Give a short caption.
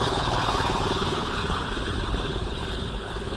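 Street traffic noise.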